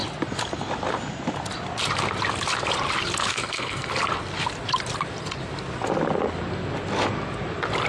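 Hands swishing and rubbing cauliflower florets in a plastic basin of water, with irregular small splashes and trickles as the vegetables are washed.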